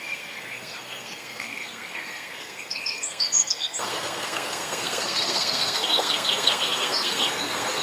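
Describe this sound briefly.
Songbirds in a spring dawn chorus, several singing at once with repeated high rising-and-falling phrases and chirps.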